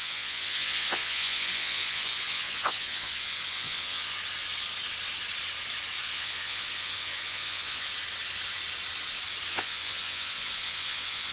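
Pink noise played through a single tweeter behind a passive crossover: a steady hiss with almost all its energy in the treble and little below it, switched on abruptly at the start. It is a frequency-response test signal.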